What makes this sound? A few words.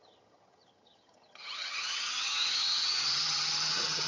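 quadcopter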